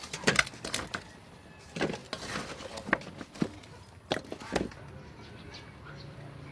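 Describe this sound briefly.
Bowls and dishes being handled on a table.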